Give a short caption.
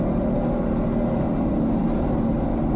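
Toyota Tacoma rally truck's engine running hard at fairly steady revs, heard from inside the cab, mixed with a constant rumble of tyre and road noise on a dirt track.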